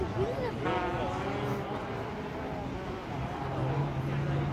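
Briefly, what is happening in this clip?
Rallycross cars racing on the circuit, their engines revving up and down through the gears as they accelerate and brake for the corners.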